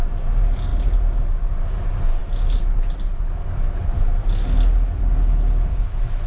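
Low, steady rumble of the yacht's Volvo Penta IPS diesel engines idling, heard from inside the cabin. A few brief high squeaks come through over it.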